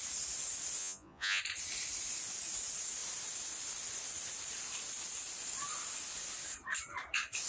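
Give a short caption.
Paint being sprayed onto small metal parts.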